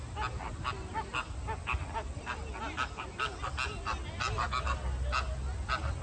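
A flock of flamingos honking: many short, nasal calls overlapping in quick succession, growing busier in the second half.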